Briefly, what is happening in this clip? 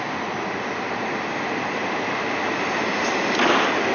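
E5 series Shinkansen train pulling out past a platform. Its running noise swells as the cars go by, with a steady high tone through it.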